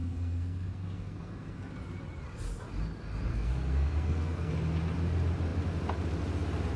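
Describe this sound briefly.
Heavy earthmoving machine's diesel engine running, a deep steady drone whose pitch shifts now and then.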